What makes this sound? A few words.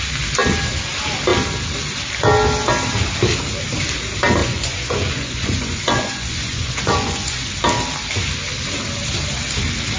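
stir-frying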